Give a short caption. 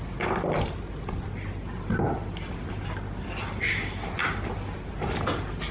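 Kitchen handling sounds: a handful of short, scattered knocks and clicks from food going into a steel soup pot and hands working on a wooden cutting board.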